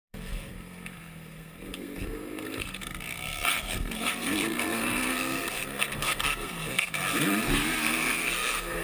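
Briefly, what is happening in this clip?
Suzuki RM-Z250 four-stroke motocross engine, heard from a helmet camera, revving up and falling back again and again as the rider accelerates and shifts around the track.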